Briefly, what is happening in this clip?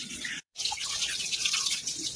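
Water running and splashing steadily, cut off by two brief gaps.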